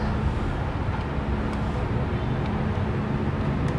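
A steady low mechanical rumble, with a few faint clicks near the end.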